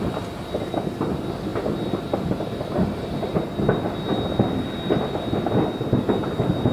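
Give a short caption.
Many distant fireworks going off at once, a continuous rumble of overlapping booms and pops.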